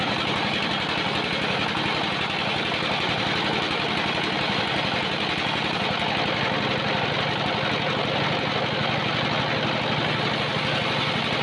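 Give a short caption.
Sawmill machinery running steadily: the hum of an engine-driven saw under a dense, even hiss, with no pauses or changes.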